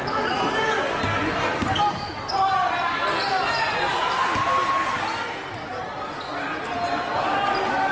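Live basketball game sound in a gymnasium: the ball bouncing on the hardwood court and sneakers squeaking, under the steady voices and shouts of the players and the crowd.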